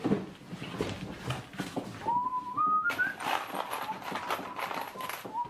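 Knocks and clicks from wooden organ windchest parts and screws being handled. From about two seconds in, someone whistles a few notes that step up in pitch and then hold one note until near the end.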